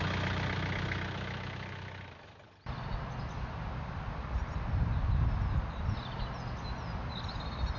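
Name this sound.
taxi engine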